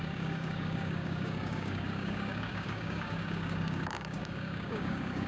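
Land Rover Defender 130's engine running steadily at low speed as it crosses a wooden plank bridge, with a single knock about four seconds in.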